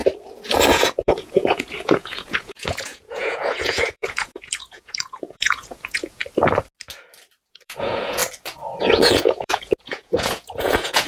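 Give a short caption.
Close-up eating sounds: slurping of chewy jjolmyeon noodles with soup, and wet chewing of noodles and soft tofu, in irregular bursts.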